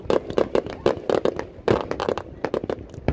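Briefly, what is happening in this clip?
Many consumer fireworks going off at once: a dense, overlapping run of bangs, pops and crackling from aerial bursts and firecrackers, with no let-up.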